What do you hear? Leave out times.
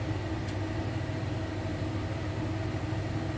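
Kitchen range hood (smoke extractor fan) running with a steady, noisy hum: a low drone with a few steady tones above it.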